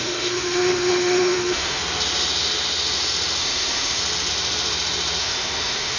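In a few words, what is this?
band saw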